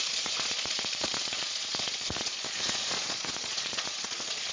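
Cut potato sticks sizzling hard in hot vegetable oil in a kadai, with many sharp pops and spits. Water left on the potatoes is what makes the oil spatter so much.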